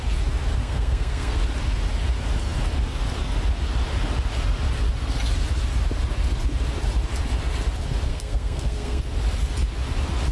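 Wind buffeting the microphone: a loud, unsteady low rumble with a wash of hiss over it.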